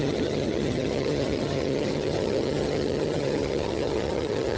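Steady low rushing noise of surf and wind at the shoreline, with a rumble of wind on the microphone.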